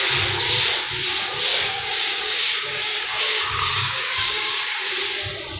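Cloth duster wiping chalk off a chalkboard: scratchy rubbing in quick back-and-forth strokes, about two a second, dying away near the end.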